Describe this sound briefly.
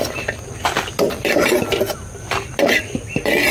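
A metal slotted spoon scraping and clinking against an aluminium kadai as fried dried red chillies are scooped out and tipped into a steel plate. The scrapes and clinks come irregularly throughout.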